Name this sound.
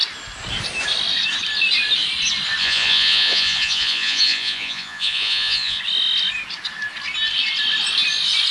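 animal calls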